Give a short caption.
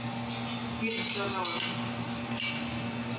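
Breaded salmon patties sizzling in a hot frying pan, with a few sharp clicks and scrapes of a spatula against the pan.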